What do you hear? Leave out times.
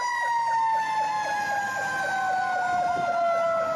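Fire truck's mechanical siren (Federal Q2B) winding up and coasting down in long, slow rising and falling sweeps as the truck approaches on a call.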